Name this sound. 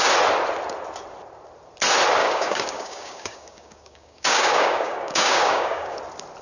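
pistol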